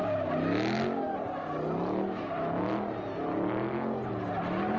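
Dodge Charger's engine revved hard and rising and falling about once a second while spinning donuts, over the hiss and squeal of its rear tyres spinning on the pavement.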